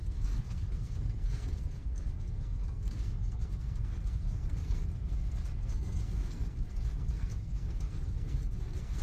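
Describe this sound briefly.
Motorhome driving slowly on a gravel forest road: a steady low engine and road rumble with light rattling and clicking throughout.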